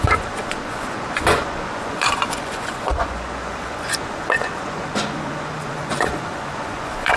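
Split firewood logs knocked together as they are set down one by one onto a stack: about seven sharp wooden knocks, irregularly spaced.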